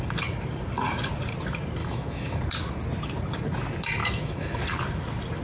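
A person chewing food with the mouth closed: soft, wet mouth clicks and smacks a few times a second, scattered and uneven.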